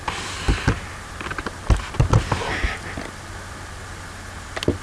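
Scattered sharp clicks from a computer keyboard and mouse while editing code. The loudest are a quick cluster of three about one and a half seconds in and a single click about four and a half seconds in, with fainter taps between.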